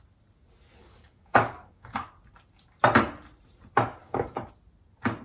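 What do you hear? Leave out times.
Irregular clinks and knocks of kitchenware being handled: a glass baking dish and an oil bottle moved and set down on a stone countertop, in several clusters with short quiet gaps.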